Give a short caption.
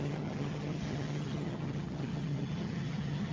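Many small motorcycle engines running together in a slow-moving convoy: a steady, even drone.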